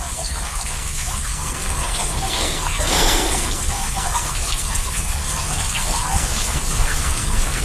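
Steady trickle of running water with faint scattered drips, and a brief louder whoosh about two and a half seconds in.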